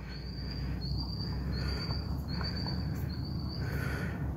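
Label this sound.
insect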